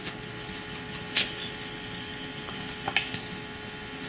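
Fountain pen with a fine 18-karat gold nib writing on paper: faint scratches and short ticks as the nib touches down and lifts. There is one sharper tick about a third of the way in and a quick little cluster of ticks about two-thirds through, over a steady low hum.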